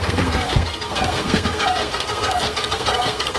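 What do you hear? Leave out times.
Steam-driven duplex pump running with a steady clatter.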